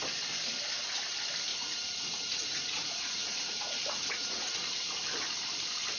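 Water spraying steadily from a shower head, an even hiss.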